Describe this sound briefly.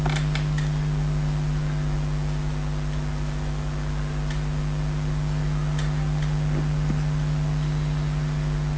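A craft knife cutting thin card along a steel rule on a cutting mat, giving a scatter of small sharp clicks and scrapes over a steady low hum.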